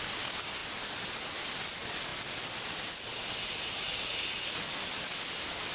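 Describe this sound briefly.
An angle grinder with a sanding disc runs with a steady hiss on the steel cleaver blade.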